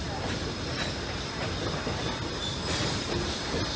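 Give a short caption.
A train pushed by a Heisler geared steam locomotive rolling along the track, heard from an open-air car: a steady rumble of wheels and cars on the rails.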